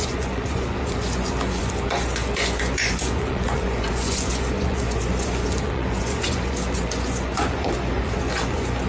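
Raw ground beef being pressed and shaped into patties by hand: quiet squishing of the meat, with a few soft pats about two to three seconds in and two more near the end.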